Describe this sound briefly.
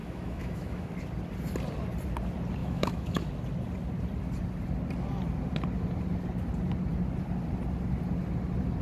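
Tennis ball hit with a racket and bouncing on a hard court.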